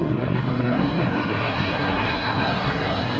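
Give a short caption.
Boeing 777-300ER's GE90 turbofans passing low overhead on final approach.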